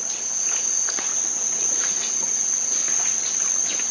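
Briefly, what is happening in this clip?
Jungle insects droning steadily in a high, even pitch.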